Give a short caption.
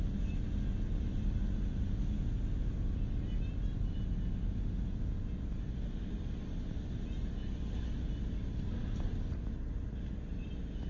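Steady low rumble of a car on the road, with two short vehicle horn toots.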